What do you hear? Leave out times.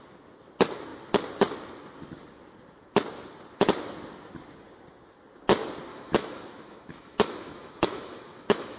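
100-shot firework cake (Sunshine King Crown) firing shot after shot.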